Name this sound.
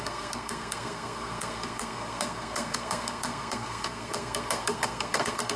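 sewing machine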